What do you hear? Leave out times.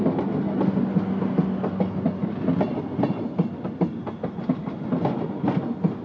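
DB Class 425 electric multiple unit passing close by, its wheels clicking rapidly over rail joints and points above a rumble of the running gear.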